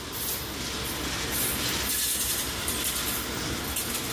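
Freight train's diesel locomotives, the EMD SD40s trailing three GE Dash 9s, passing close by with their engines running, a steady low rumble with wheels clicking over the rail joints.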